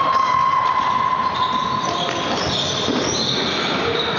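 Basketball bouncing on a sports-hall court during play, with thin high squeaking tones coming and going over it.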